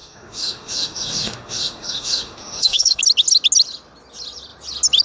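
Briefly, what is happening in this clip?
Caged European goldfinch singing.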